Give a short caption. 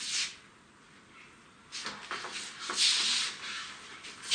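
Bundles of electrical cables rustling and scraping as they are pulled and handled by hand, in a few irregular bursts.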